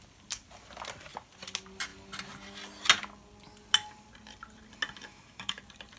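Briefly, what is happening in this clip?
A spoon stirring powdered drink mix into a tumbler of water, clinking against the inside of the glass in irregular taps.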